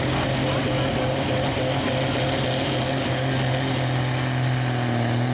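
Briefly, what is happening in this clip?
John Deere diesel tractor engine at full throttle under heavy load, pulling a weight-transfer sled.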